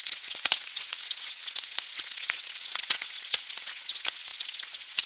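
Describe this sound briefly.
Food frying in hot oil.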